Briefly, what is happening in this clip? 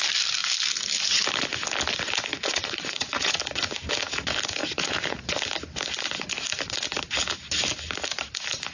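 Thin plastic packaging crinkling and crackling close to the microphone as it is handled: label backing sheets, clear plastic bags and zip-lock snack bags. The sound is a dense run of quick crackles.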